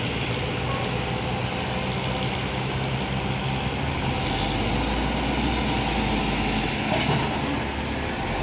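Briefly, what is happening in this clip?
Heavy road traffic of buses and trucks with engines running steadily.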